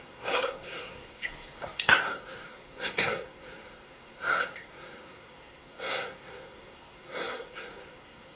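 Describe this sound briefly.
A man retching and vomiting.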